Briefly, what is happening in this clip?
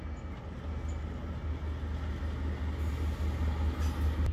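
KiwiRail DL-class diesel-electric locomotive hauling a container train.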